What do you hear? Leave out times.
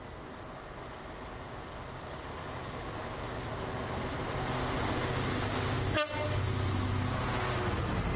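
Container freight train approaching and running through the station.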